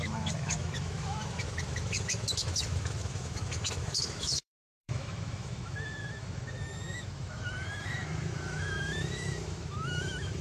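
Short high chirping calls that slide up and down, several in a row, over a steady low rumble. In the first half there are scattered sharp clicks and rustles, and about halfway through the sound drops out briefly.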